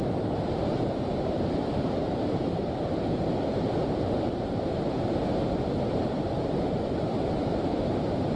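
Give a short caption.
Shallow rocky river running over rapids: a loud, steady, low-pitched rush of water.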